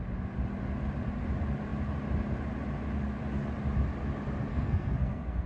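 Wagner Electric 16-inch oscillating table fan from the mid-1930s running: a steady low motor hum under loud rushing air, heard with the microphone right at the motor's vented rear housing.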